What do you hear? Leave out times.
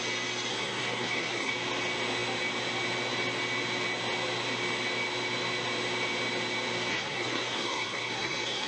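King bandsaw running and cutting a Western red cedar paddle blank, a steady machine whine and hiss, with the dust-collection vacuum hooked to the saw running alongside.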